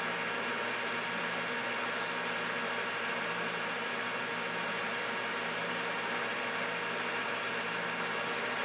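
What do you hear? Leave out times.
Grizzly G4003G gear-head metal lathe starting up and running steadily, its headstock gears whining.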